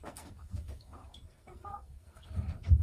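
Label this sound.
chicken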